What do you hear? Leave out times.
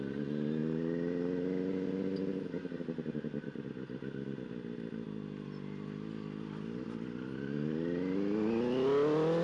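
Benelli TNT 600i's inline-four engine, heard through a loud IXIL aftermarket exhaust, riding through traffic. The revs climb and fall several times.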